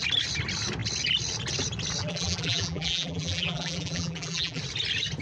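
A flock of budgerigars chattering and squawking nonstop as they feed: a dense stream of quick, high chirps, several a second.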